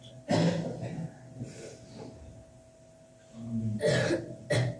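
Worshippers coughing, about three coughs: a loud one a little under half a second in, then two more close together near the end. A faint steady hum runs beneath them.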